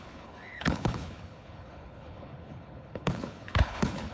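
Aerial fireworks shells bursting: two sharp bangs about a second in, then three more in quick succession near the end, each trailing off in a short echo.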